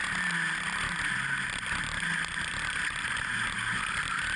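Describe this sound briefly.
USAC midget race car engine at racing speed, heard on board the car, its pitch falling and rising several times as it goes round the dirt oval.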